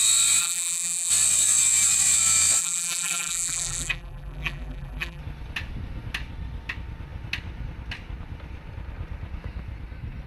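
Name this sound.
construction site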